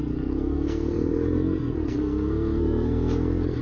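Vento Screamer 250 motorcycle's liquid-cooled engine running under way on a dirt track, heard from the rider's position. The engine note climbs slowly, dips briefly about two seconds in, then holds steady.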